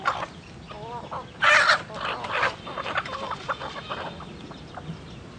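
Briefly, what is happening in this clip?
A flock of chickens clucking as they peck at feed on the ground, in irregular bursts.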